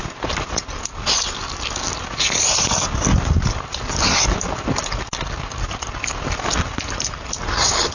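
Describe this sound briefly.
Biting and chewing of roast chicken close to the microphone: meat pulled off the bone with the teeth and chewed, in irregular short bursts.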